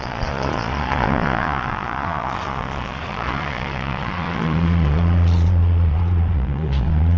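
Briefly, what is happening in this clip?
Road traffic.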